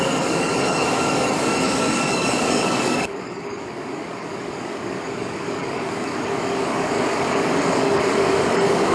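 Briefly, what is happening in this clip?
ÖBB Class 1042 electric locomotive passing close with a steady high whine. After a cut, a train of passenger coaches rolls past on the rails.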